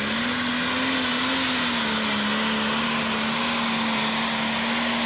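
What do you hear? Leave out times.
A John Deere Pro Stock pulling tractor's single-turbo diesel engine running flat out under full load during a pull.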